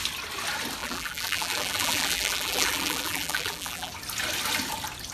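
Water splashing and trickling as wet clothes are wrung out and handled in a washing-machine tub, a steady rushing sound that rises and falls.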